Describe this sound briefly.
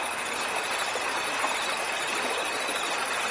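Steady running-water sound like a flowing stream, even and unbroken, with a thin steady high tone held underneath, used as the masking background track of a subliminal recording.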